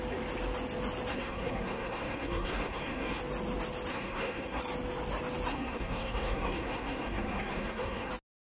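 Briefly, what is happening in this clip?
Wire whisk rubbing flour through a fine metal mesh sieve: a quick, continuous scratching and rasping, with a faint steady hum beneath.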